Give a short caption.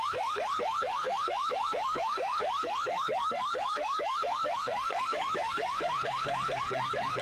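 A stack of horn loudspeakers blaring a siren-like warble at full volume.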